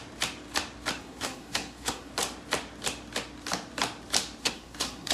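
Tarot deck being overhand shuffled by hand: a steady run of soft card slaps as packets drop from hand to hand, about three a second.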